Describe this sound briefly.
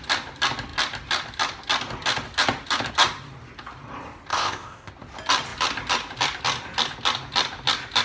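Hand-operated food chopper worked in repeated pulls, its mechanism clicking rapidly and evenly as the blades chop mango salsa.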